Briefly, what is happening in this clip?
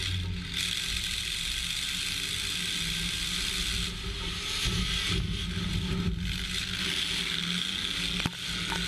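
Half-ton pickup derby truck's engine running through open exhaust pipes that stick up through the hood, heard from inside the stripped cab. Its pitch rises and falls as it revs.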